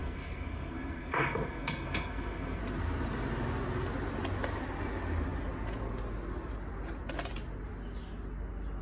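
Small clicks, taps and light clatter of hands and a screwdriver working on an open laptop's plastic and metal parts. There is one sharp knock about a second in, followed by a couple of lighter clicks.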